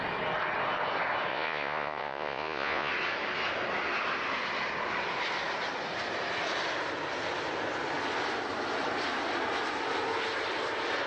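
Jet airliner engines running, a loud, steady rush of noise that holds its level throughout.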